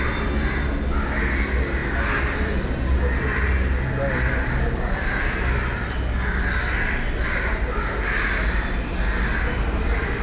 India, Mumbai, jyotiba Phule Market, Crawford meat market, crows, meat